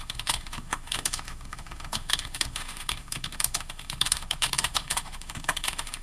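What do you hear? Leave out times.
Typing on a computer keyboard.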